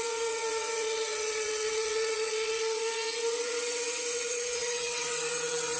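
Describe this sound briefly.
Benchtop thickness planer running with a steady high whine while planing rough-sawn cedar boards.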